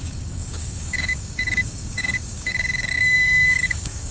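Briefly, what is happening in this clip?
Handheld metal-detecting pinpointer probed into a freshly dug hole, beeping a steady high tone, first in short pulses.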